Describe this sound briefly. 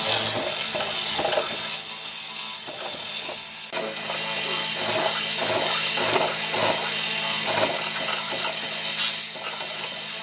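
Benchtop hollow-chisel mortiser running: the motor hums steadily while the auger and square chisel are plunged again and again into a wooden leg, chewing out wood in uneven bursts of cutting noise.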